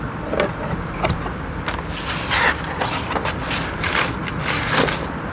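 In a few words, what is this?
vinyl record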